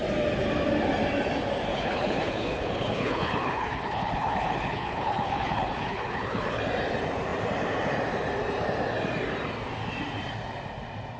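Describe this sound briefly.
Passenger train passing close by: locomotive and coaches running over the rails with wheel clatter.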